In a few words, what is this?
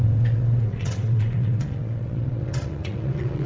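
backlight tubes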